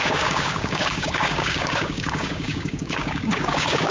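Hands splashing and churning through shallow muddy water, groping in the mud, in irregular bursts. A steady low hum runs underneath.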